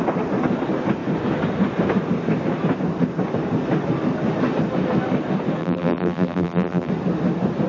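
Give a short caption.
Train running steadily: a continuous rumble with rapid clicking of steel wheels on rail.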